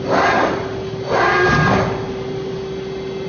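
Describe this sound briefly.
Daewoo Puma 12L-B CNC lathe being moved under manual control: a steady machine hum.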